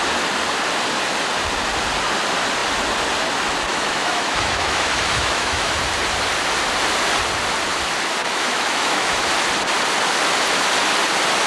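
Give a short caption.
Creek water rushing steadily over a small concrete weir, with wind rumbling on the microphone at times.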